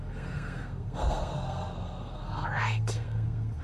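A person's breathy gasps in the cold, three in a row, the middle one the loudest, over a steady low hum.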